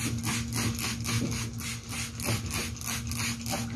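Plastic trigger spray bottle being pumped rapidly, about four hissing squirts of water mist a second, dampening cloth on an ironing board before it is ironed.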